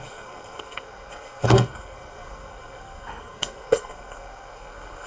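A sharp knock a little under one and a half seconds in, then a lighter knock about three and a half seconds in, over a steady low hiss.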